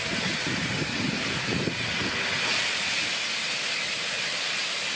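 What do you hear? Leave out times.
Class 52 steam locomotive 52 8177-9 venting steam from its cylinder drain cocks, a steady loud hiss, as it rolls slowly past.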